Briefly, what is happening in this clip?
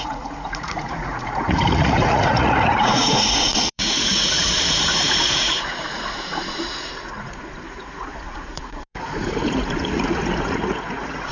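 Diver breathing through a scuba regulator underwater.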